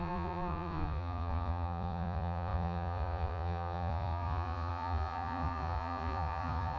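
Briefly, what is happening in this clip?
Bonzi RC boat's motor heard from on board the hull, running loud and steady.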